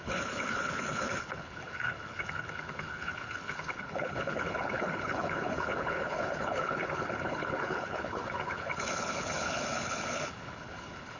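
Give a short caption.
A scuba diver breathing underwater through a regulator: three slow breath cycles, each a short, sharp hiss of inhalation and a longer rush of exhaled bubbles. A faint steady high tone runs underneath.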